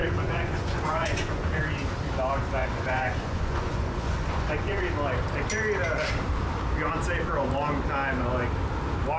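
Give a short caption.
Several dogs panting, over a steady low hum.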